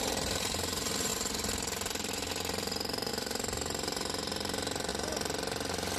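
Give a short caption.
Three electric jackhammers breaking up a concrete slab, hammering together without a break in a dense, steady racket.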